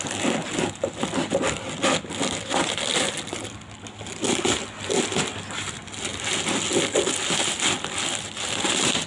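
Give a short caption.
Black plastic parcel wrapping and packing tape crinkling and tearing as the parcel is opened by hand.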